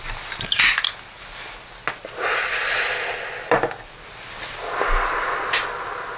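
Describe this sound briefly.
A cigarette being lit.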